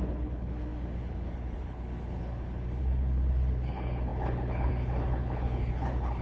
Xingzhu St., East Dist., Hsinchu City - Close to the rails
Traffic sound, Train traveling through, Construction sound
Zoom H2n MS+XY